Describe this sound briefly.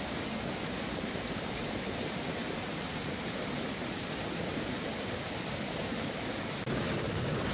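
Small rocky stream running and splashing down a narrow stone channel, a steady rushing of water.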